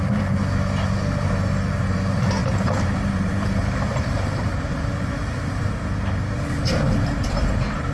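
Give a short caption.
Diesel engines of hydraulic demolition excavators running steadily, with scattered knocks and clatter of debris being worked.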